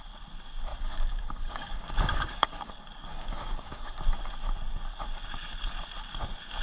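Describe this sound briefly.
Rocky Mountain Thunderbolt mountain bike rolling fast over a dirt forest trail: steady tyre and riding noise with frequent small knocks and rattles as the bike goes over bumps.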